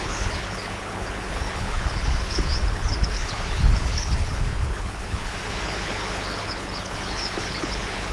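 Small birds chirping and twittering in scattered bursts, over low irregular rumbles of wind buffeting the microphone that are strongest at the start and about three and a half seconds in.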